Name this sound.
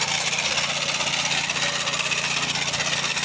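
sod cutter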